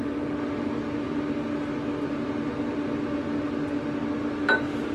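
Steady mechanical hum of a fan, with one brief high sound about three-quarters of the way through.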